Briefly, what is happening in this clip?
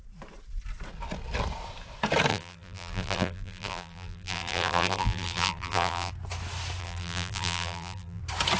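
Wet cement mortar being worked: a shovel scrapes mortar out of a metal wheelbarrow and a trowel scrapes and spreads it over rough stones, in repeated irregular scrapes.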